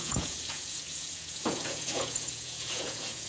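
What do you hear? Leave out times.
Water running into a kitchen sink while dishes and utensils clink and clatter, several sharp knocks over a steady hiss.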